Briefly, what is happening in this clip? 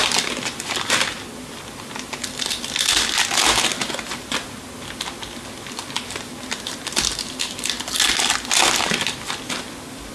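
Trading-card pack wrappers crinkling and tearing as packs are ripped open and the cards pulled out, in three short bursts.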